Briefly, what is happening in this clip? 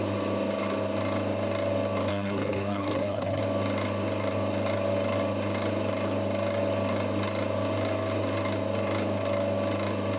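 CNC lathe turning a metal part: a steady machine hum from the running spindle and drives, with the cutting tool on the work.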